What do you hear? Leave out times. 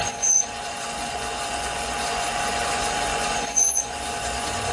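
Taig lathe running with a steady motor whine while an MT1 taper reamer held in the tailstock is fed into a spinning test piece.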